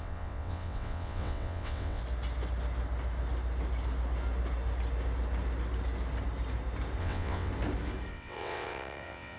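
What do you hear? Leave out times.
Amtrak EMD F40PH diesel locomotive running with a deep, steady rumble.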